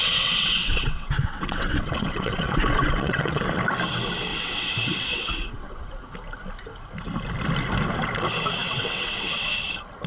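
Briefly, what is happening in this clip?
Scuba diver's regulator breathing heard underwater.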